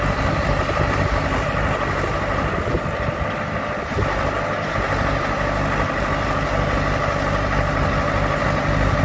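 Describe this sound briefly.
Diesel engine of a John Deere 6600 self-propelled sprayer running steadily with a steady higher hum over it, while its hydraulics work the spray boom out and up.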